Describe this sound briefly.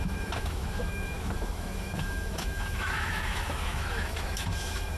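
Airliner cabin at the gate.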